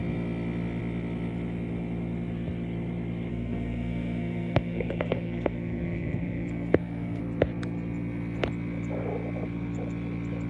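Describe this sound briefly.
Steady turbine drone of PZL W-3 Sokol helicopters, an even hum with several fixed pitches, with a few brief sharp clicks and chirps scattered through.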